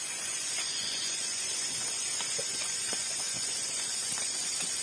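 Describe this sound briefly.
Steady hiss of heavy rain falling, with a couple of faint ticks.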